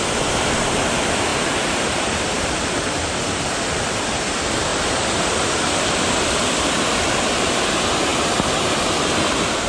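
Mountain stream cascading down a steep rocky gully: a steady rush of falling water that eases slightly near the end.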